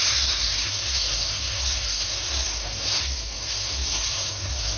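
Dry straw rustling and crackling as it is handled and heaped by hand over a clay pot, a steady papery noise that rises and falls with the hand movements.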